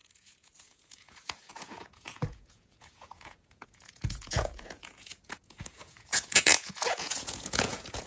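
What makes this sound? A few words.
shrink wrap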